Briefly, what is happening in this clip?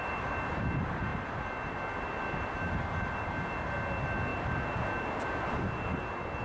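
EMD F40PHM-2C diesel-electric locomotive approaching with a rising engine and rail rumble, along with a faint steady high whine.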